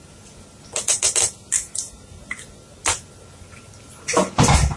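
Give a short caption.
Light plastic clicks and taps from handling a plastic dehydrator tray, plastic canvas sheet and a marker.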